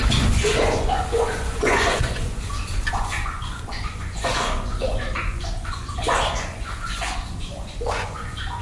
Meyersche Stollen, Aarau, Schweiz - Walk into the Meyersche Stollen
The city museum of Aarau made some parts of the tunnels accessible for the public. Here you here a walk through the narrow tunnel.
14 March 2016, 14:00